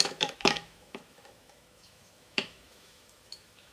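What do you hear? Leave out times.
A drink being stirred in a stemmed glass.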